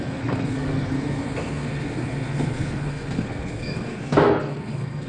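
Steady low hum of convenience-store background noise, with a brief loud rustling burst about four seconds in.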